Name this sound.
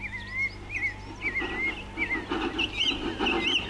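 steam locomotive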